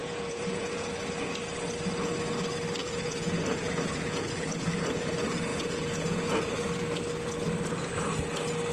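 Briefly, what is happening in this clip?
L-fold dispenser napkin machine with two-colour printing running steadily: a constant hum under a dense clatter of small ticks from its rollers and folding parts.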